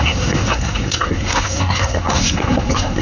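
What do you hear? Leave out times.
A person eating rice and curry by hand: faint chewing with scattered small mouth clicks and smacks.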